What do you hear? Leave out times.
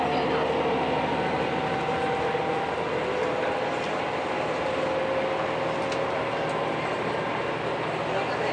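Diesel railcar pulling away from a station, heard from inside the passenger car: the engine runs under load while a whine rises slowly and steadily in pitch as the train gains speed.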